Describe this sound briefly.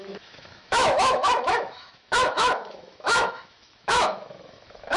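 A small long-haired puppy barking in play.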